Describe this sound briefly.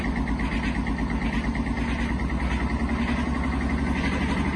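Bus's Detroit Diesel 6V92 two-stroke V6 cold-starting.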